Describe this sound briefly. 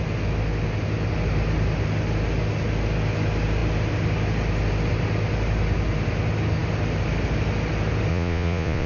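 An engine running steadily with a low hum, under the continuous splash and hiss of water jets pouring from hoses onto wet sand in a steel barge hold.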